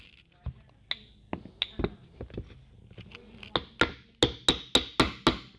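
Ball-peen hammer tapping a steel axle shaft through a mobility-scooter wheel hub and spacer, sharp metallic knocks with a short ring. A few scattered taps come first, then a quick run of about six harder strikes in the second half as the shaft is driven into alignment.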